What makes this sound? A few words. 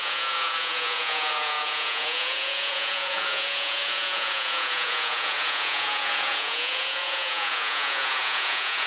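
angle grinder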